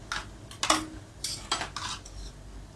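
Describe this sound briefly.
Metal spoons and forks clinking and scraping against a stainless steel pot and a metal tray of noodles as food is scooped and served: irregular sharp clinks all through.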